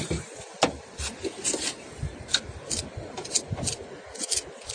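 Irregular knocks, clicks and rubbing as a caught grouper is lifted from the water into a small boat, over an uneven low rumble.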